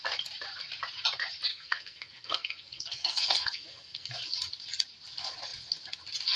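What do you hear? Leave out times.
Beaten egg sizzling steadily in hot oil in a wok as it is scrambled, with a silicone spatula scraping and tapping against the pan.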